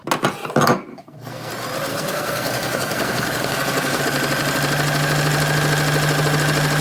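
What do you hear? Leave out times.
Domestic electric sewing machine running steadily while top-stitching.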